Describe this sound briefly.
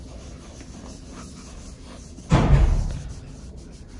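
Sponge applicator of a shoe-moisturizer tube rubbing over a black Dr. Martens leather boot in many quick, faint strokes.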